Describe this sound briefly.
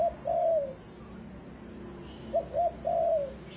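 Spotted dove (tekukur) cooing.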